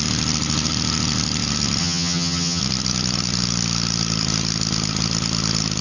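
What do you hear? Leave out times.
Hand-built three-cylinder four-stroke model ship diesel engine running steadily.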